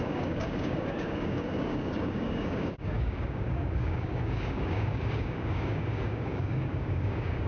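Subway train running, heard from inside the car: a loud, steady rumble with faint clicks. A thin, steady high whine sits over it for the first three seconds. The sound cuts abruptly about three seconds in, and after that the low rumble is heavier.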